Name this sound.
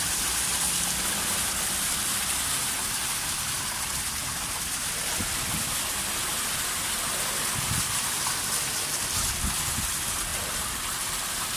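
fountain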